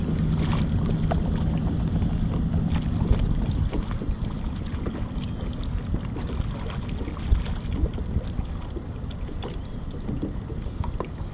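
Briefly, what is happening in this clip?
Water lapping and splashing around a swimmer in the water beside a sea kayak as he handles the paddle and a paddle float, with a few sharp knocks.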